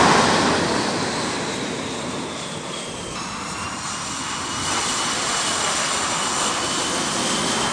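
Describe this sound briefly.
F/A-18 Super Hornet jets on an aircraft carrier deck.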